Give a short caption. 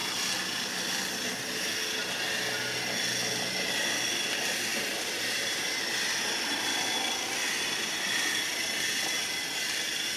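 Steady hiss of room noise.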